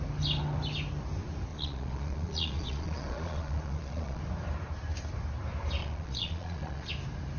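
Small birds chirping: about ten short, high chirps spaced irregularly, over a low steady rumble.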